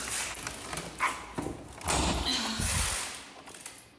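A front-loading washer-dryer combo's door being pulled open: a couple of sharp clicks, then a heavier thud and clatter about two seconds in, the loudest sound here.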